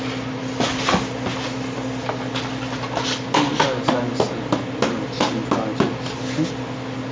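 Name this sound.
cardboard boxes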